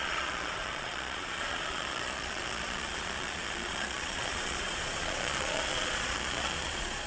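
Motor vehicle engine running steadily, with street noise.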